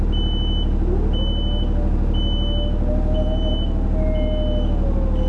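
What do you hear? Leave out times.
Genie GS-2646 battery-electric scissor lift raising its platform.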